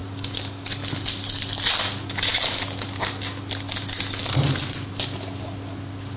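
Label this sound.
pack wrapper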